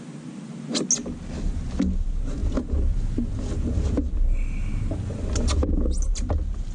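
Scattered knocks and thumps on the plastic hull of a fishing kayak as a large snook is handled and laid on the deck, over a low rumble that sets in about a second in and lasts most of the way.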